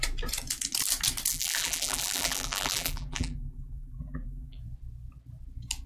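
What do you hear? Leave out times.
Trading-card pack's foil wrapper torn open and crinkled.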